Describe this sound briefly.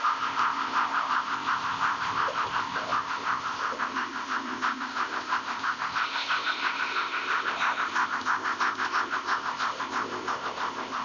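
A Rapido OO-gauge GNR Stirling Single model locomotive's DCC sound decoder plays rhythmic steam-exhaust chuffing through its onboard speaker as the model runs.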